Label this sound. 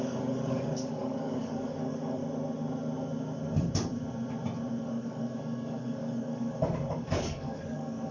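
mining machine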